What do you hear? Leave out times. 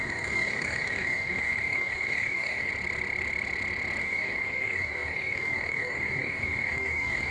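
Truck-trial truck's engine labouring at low revs as the truck crawls over rough ground, a low pulsing rumble with a steady high whine held over it.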